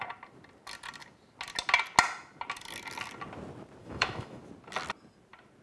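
Ratchet on an extension and 12 mm socket clicking in several short bursts as it backs out the bolt that holds an outboard's trim tab.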